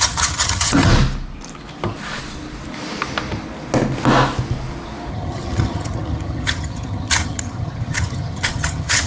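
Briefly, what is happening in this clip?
MoYu WeiLong WR M 2021 speedcube being turned fast one-handed.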